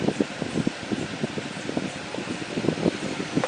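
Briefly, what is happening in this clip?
Frequent light knocks, taps and rustles of plastic pipe pieces and lens parts being handled on a table, over a steady fan-like hum.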